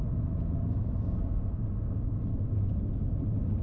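Jeep Renegade Diesel on the move: a steady low driving rumble of engine and road noise.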